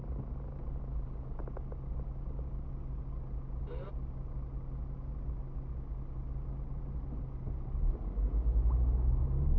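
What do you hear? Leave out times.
Car engine and cabin noise heard from inside the car.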